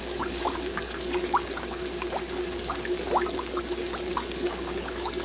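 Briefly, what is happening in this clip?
Aquarium air bubbles rising and breaking at the water surface: a dense, irregular run of small watery plinks and gurgles, over a steady hum.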